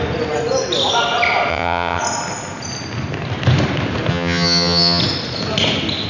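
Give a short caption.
Indoor futsal play: the ball being kicked and bouncing on a wooden court, with short high shoe squeaks and indistinct shouts from players, all echoing in a large hall.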